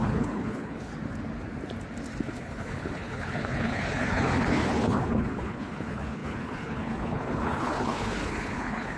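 Road traffic: cars passing, the loudest swelling and fading about four and a half seconds in, with another passing near the end.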